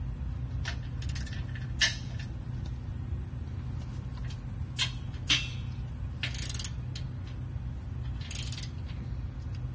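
Socket ratchet clicking in short bursts as the bolts of a trailer tongue jack's mounting plate are tightened by hand, with a few sharp metallic clicks in between. A steady low hum runs underneath.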